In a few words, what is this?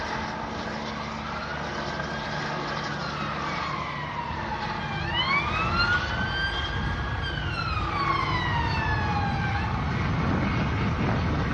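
police siren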